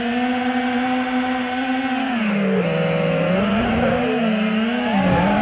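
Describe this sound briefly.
FPV racing quadcopter's brushless motors and propellers whining steadily, heard from the onboard camera, the pitch stepping up and down with the throttle.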